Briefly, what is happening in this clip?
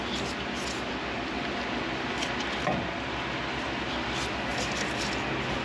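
Small metal clicks and taps as a brake caliper's slide pin and bracket are handled and turned by hand.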